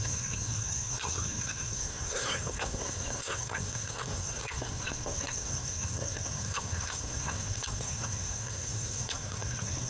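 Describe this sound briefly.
Crunching bites and chewing of a crispy deep-fried chicken drumstick.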